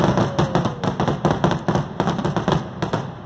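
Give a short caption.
Aerial fireworks display.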